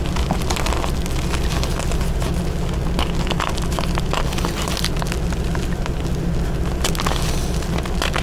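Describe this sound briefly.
Hands crushing and crumbling reformed gym chalk blocks in a bowl of chalk powder: continuous irregular crunching and crackling, with a few sharper cracks as pieces break.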